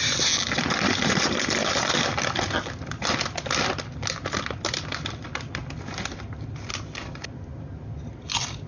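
Potato chips being bitten and chewed close to the microphone, with crinkling of the chip bag at first. The crunches come thickly at the start, then thin out and fade, with one louder crunch near the end.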